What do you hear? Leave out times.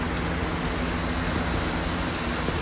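Electric fan running with a steady whir and a low hum.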